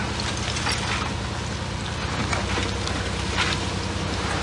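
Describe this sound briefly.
Komatsu D41P bulldozer's diesel engine running steadily, with irregular crackles and clicks over the top.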